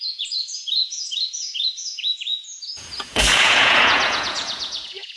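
Birds chirping in a quick series of short falling notes, then a single loud gunshot about three seconds in, its echo dying away over about two seconds.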